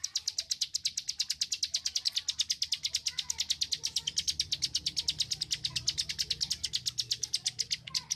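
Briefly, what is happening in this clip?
Prinia (prenjak sawah) giving its rapid 'klik klik' call.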